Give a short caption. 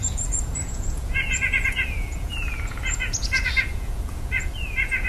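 White-breasted nuthatch calling: several quick runs of short, nasal, evenly repeated notes, with thin high chirps and a few falling notes between them, over a steady low rumble.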